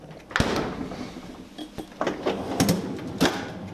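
Refrigerator door and freezer drawer being handled: a sudden clunk about half a second in as the door is pulled open, then a few sharp knocks and rattles as the bottom freezer drawer slides out.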